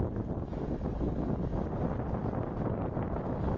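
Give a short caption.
Motorcycle riding over a rough dirt road, its engine mixed with wind noise on the microphone.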